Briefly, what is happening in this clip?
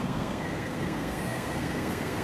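Steady noise of a DLR B07-stock train standing at the platform with its equipment running.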